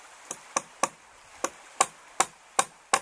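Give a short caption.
Hammer nailing a wooden crossboard onto a log footbridge deck.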